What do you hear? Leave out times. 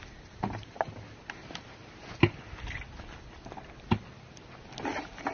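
Several sharp knocks and taps at uneven intervals over a faint background hiss.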